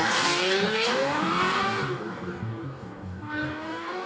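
Ferrari California V8 with a valved Fi aftermarket exhaust revving hard as the car accelerates past, its pitch climbing steeply and loudest in the first second, then easing off. It rises again near the end.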